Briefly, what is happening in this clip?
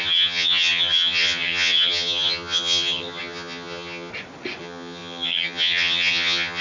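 Budgerigars chattering with quick, short, high chirps, in two busy spells with a quieter stretch between them.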